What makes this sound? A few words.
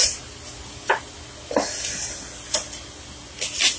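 handling noise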